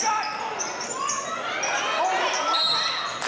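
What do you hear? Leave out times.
A basketball game in a gym: a ball dribbled and bouncing on the hardwood floor, under near-constant calling and shouting from players and spectators, echoing in the large hall.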